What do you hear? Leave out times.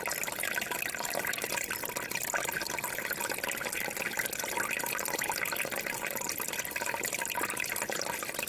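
Small forest stream running steadily, a continuous rush of water with many fine splashes and trickles.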